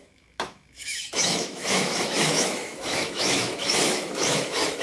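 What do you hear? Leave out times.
Exceed RC Drift King electric drift car sliding on a hardwood floor: a rough, rasping scrub of the tyres on the wood.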